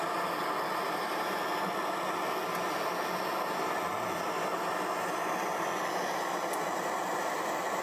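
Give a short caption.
Handheld MAP-gas torch burning steadily with an even hiss, its flame heating a soldered brass valve fitting on copper pipe to melt the solder.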